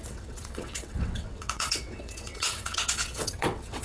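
Seafood-boil shells being cracked and peeled by hand at the table: a run of sharp cracks and clicks, densest in the middle, the loudest about two and a half seconds in.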